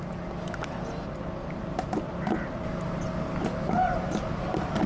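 Water splashing and dripping in short, irregular splashes as a man works in the water catching fish by hand, over a steady low hum.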